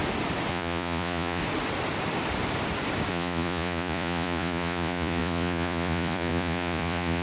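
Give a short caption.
Waterfall and river rapids rushing over rocks, a steady loud wash of white water.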